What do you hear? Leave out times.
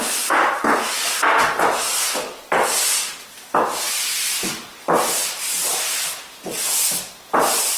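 Repeated rubbing strokes across a self-adhesive printed backdrop as it is pressed and smoothed down onto a hardboard backboard. About a dozen strokes, each starting sharply and fading away.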